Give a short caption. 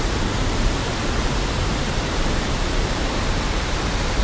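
Steady rush of water from a rocky stream below a waterfall, an even hiss with no change in level.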